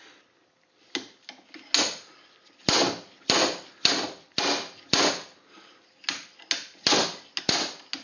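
Repeated sharp metal-on-metal clacks, about a dozen spaced roughly half a second apart from about one and a half seconds in: the sliding weight of a slide hammer puller slamming against its stop while pulling a stuck shaft seal out of a Ford power steering box's valve housing.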